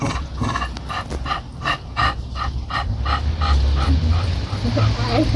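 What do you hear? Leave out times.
Dogs playing.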